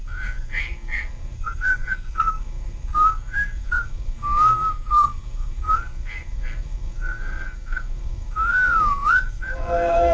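A person whistling a tune in short notes, with a wavering note shortly before the end. Near the end a louder, buzzy held note comes in.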